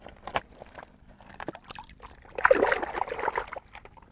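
Hands digging through wet sand in a toy dump truck's bed: scattered light clicks and taps of plastic toys, with a denser scraping rustle of sand about two and a half seconds in that lasts about a second.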